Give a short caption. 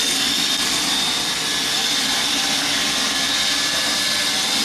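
Roomba robot vacuum running on a hardwood floor while carrying a baby: a steady mechanical hum of motor and brushes with a thin high whine.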